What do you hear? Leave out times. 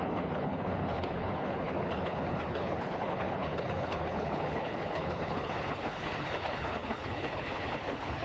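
JR Kyushu KiHa 220 diesel railcars running past: a diesel engine drone with the wheels rumbling on the rails.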